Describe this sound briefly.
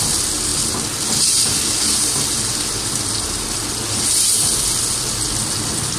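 Onions, tomatoes and ginger-garlic paste sizzling steadily in hot oil and butter in a nonstick pan as they are stirred with a silicone spatula; the sizzle swells a few times with the stirring.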